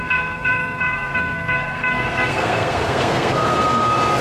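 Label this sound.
crossing bell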